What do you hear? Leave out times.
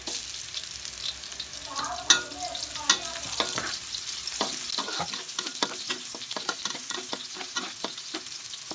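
Chopped garlic and onion hitting hot oil in a wok and sizzling.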